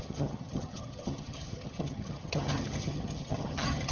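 Irregular thuds and slaps of MMA fighters moving and trading strikes on the cage canvas, a couple of sharper hits in the second half.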